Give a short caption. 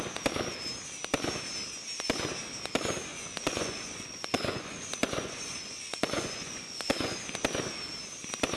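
A 48-shot 500 g consumer fireworks cake firing shot after shot.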